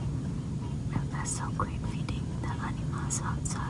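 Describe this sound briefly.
A person whispering: several short phrases with sharp hissing s-sounds, too soft for the words to be made out.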